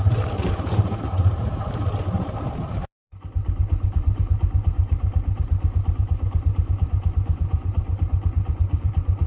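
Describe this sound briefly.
A vehicle engine running as it travels along a rough dirt track.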